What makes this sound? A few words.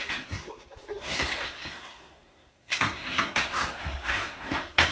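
dog claws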